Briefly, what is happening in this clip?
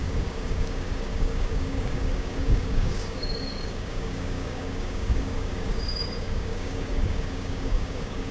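Steady low rumble with a faint hum, broken by a few light clicks, such as a steel ladle touching the aluminium pressure cooker.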